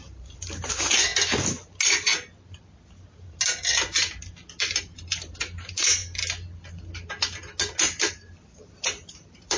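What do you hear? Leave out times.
Irregular runs of sharp clicks and light clatters from hand tools and small metal fittings being worked and tightened on a workbench frame.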